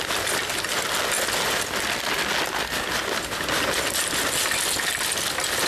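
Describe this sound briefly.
A forge fire being lit.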